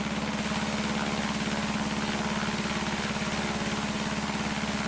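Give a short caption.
Harbor Freight 212cc Predator single-cylinder four-stroke engine driving a direct-drive wooden paramotor propeller.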